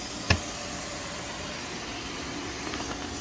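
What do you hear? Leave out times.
A few sharp knocks and clanks over a steady low hum.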